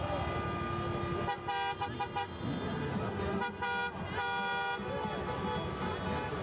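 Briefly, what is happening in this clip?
Several vehicle horns honking, in repeated short toots and some longer held blasts that overlap, over crowd chatter.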